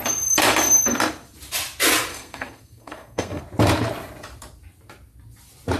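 Partly disassembled CNY E900 embroidery machine being handled on a wooden table: its plastic casing and metal frame scrape and knock in several bursts as it is lifted and turned upright, with a short thump near the end.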